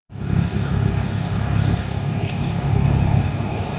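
2011 Hyundai Sonata engine idling, a steady low hum, with a few faint ticks over it.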